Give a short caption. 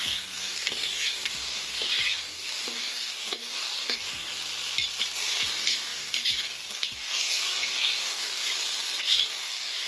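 Broccoli sizzling and steaming in a hot King Kooker wok as it is stir-fried, a steady loud hiss with scattered sharp clinks and scrapes of a metal spatula and ladle against the wok.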